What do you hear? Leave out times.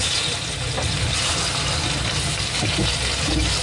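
Hilsa fish steaks frying in hot oil in a kadai, a steady sizzle as more pieces are laid into the pan.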